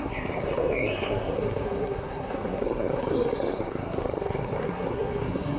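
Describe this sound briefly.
A chorus of many common frogs (Rana temporaria) croaking together, a continuous low croaking from a crowd of males calling at a spawning gathering.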